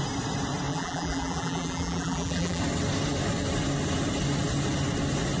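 F/A-18 Super Hornet jet engines running on a carrier flight deck: a steady dense noise with a faint high whine that rises slightly in pitch, stepping up louder about halfway through.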